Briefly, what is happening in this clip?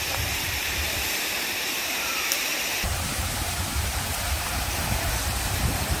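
Steady rush of a waterfall pouring down a rock cliff, with wind buffeting the microphone.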